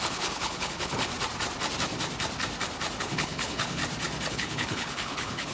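Cloth scrubbing metal polish back and forth over a tarnished brass door handle: a quiet, rapid, even rubbing of several strokes a second.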